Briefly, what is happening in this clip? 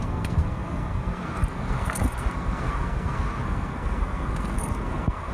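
Steady road and engine noise of a moving car, heard from inside the cabin.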